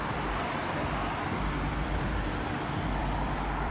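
Steady road traffic noise with a deep rumble of wind on the microphone that comes and goes.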